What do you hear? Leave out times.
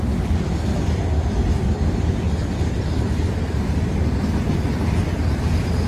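A WDG-6G diesel locomotive hauling a goods train approaches with a rising rumble.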